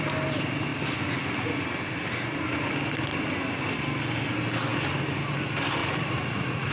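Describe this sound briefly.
Steady low background rumble with a few scattered sharp clicks and crunches.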